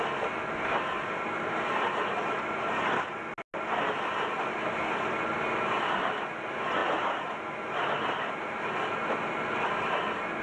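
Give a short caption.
Fiatagri 180-90 tractor running steadily under load, powering a Rotor stump grinder as its vertical cutter grinds a stump into wood chips.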